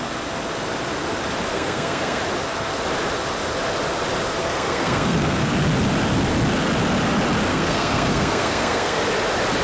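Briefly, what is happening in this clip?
A radio-controlled model airplane in flight, heard from its onboard camera: a steady electric-motor whine under heavy wind rush.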